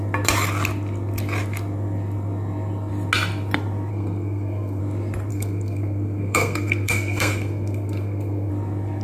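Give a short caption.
Metal serving spoon knocking and clinking against a ceramic plate while pieces of chicken adobo are served, in scattered sharp clinks.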